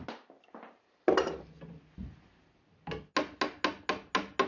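A single sharp snip about a second in as end cutters cut off a copper boat nail. From about three seconds in, a hammer taps quickly and evenly, about four blows a second, against a dolly held on the other side. This peens the cut end of the nail over a copper rove, clenching a copper rivet.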